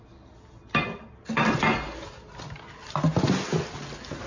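Packaging being handled in a cardboard box: a sharp knock about a second in, then rustling, crackling plastic wrap with clicks and clunks as wrapped items are moved around.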